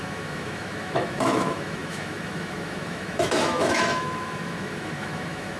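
Dishes and kitchenware clattering: a couple of knocks about a second in, then a cluster of clinks around four seconds, the last one ringing briefly, over a steady background hiss.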